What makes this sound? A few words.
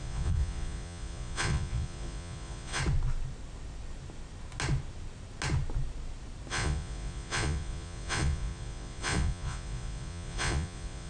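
computer mouse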